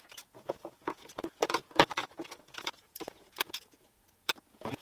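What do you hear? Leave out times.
Irregular small metal clicks, taps and scrapes as an ECU's metal casing is closed up by hand: a screwdriver and screws working the case and the cover being set down on a stainless-steel table.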